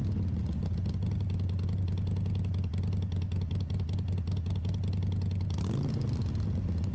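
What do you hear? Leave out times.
Harley-Davidson XL1200CX Roadster's 1200 cc V-twin idling loudly through Bassani Firepower fluted slip-on mufflers.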